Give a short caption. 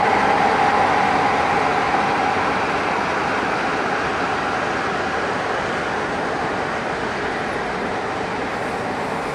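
Electric passenger train rolling past: a CFR electric locomotive and its coaches give a steady rush of wheels on rails that slowly dies away as the locomotive draws off.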